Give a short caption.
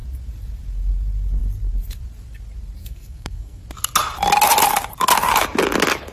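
Dense, loud crunching of dry Turkistan white clay being bitten and chewed close to the microphone, with sharp cracks following one another quickly.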